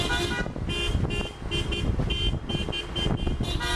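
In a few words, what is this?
vehicle horn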